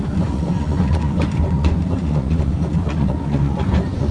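Light-railway train running along the track, heard from a moving passenger coach: a steady low rumble of wheels on rails with irregular clicks and knocks.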